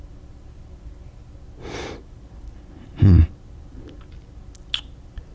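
A man breathing out softly, then a short sigh about a second later, followed by a few faint clicks near the end.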